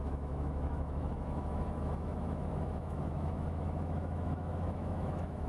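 Interior drone of a Scania N94UD OmniDekka double-decker bus running, a steady low rumble heard from inside the lower deck.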